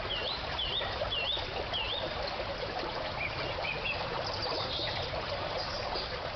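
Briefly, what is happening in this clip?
Shallow stream trickling steadily over stones.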